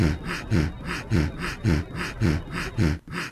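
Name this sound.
thumping beat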